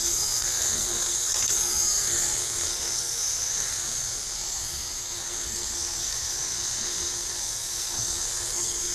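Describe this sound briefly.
A small electric motor running steadily with a high-pitched whine over a steady lower hum.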